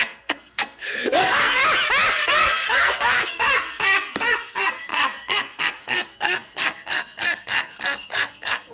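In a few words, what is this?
laughter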